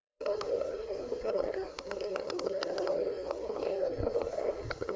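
Underwater sound picked up by a snorkeler's camera: a steady muffled water noise with many scattered sharp clicks and crackles, starting suddenly about half a second in after silence.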